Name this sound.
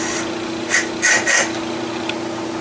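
metal parts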